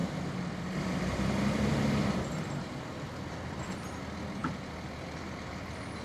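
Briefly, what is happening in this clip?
Cummins ISC diesel engine of a 1999 NovaBus RTS transit bus idling steadily, heard on board.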